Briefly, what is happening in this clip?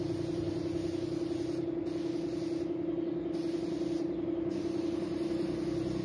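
Gravity-feed paint spray gun hissing as it sprays paint, over a steady motor hum.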